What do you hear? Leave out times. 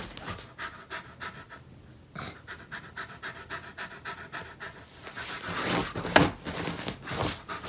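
Wolfdog panting.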